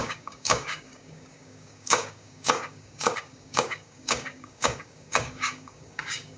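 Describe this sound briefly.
Chef's knife chopping long green beans into small pieces on a plastic cutting board.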